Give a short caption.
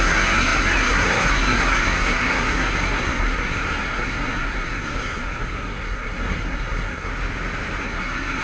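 Motorcycle riding along at road speed, heard as a steady wind rush and buffeting on the mounted camera's microphone over the bike's running.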